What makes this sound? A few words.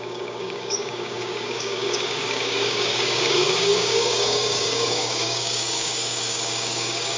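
lathe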